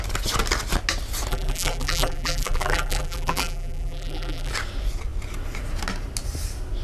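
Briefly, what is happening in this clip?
A tarot deck being shuffled by hand.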